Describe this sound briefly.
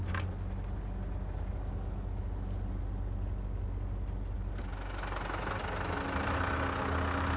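Diesel engines of a Komatsu mini excavator and a stuck MAN tipper truck running steadily.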